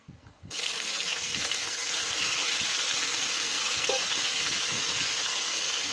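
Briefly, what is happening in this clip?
Water boiling hard in a pot of chicken feet on an induction cooktop.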